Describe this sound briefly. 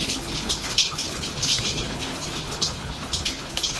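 Rain falling steadily through a thunderstorm.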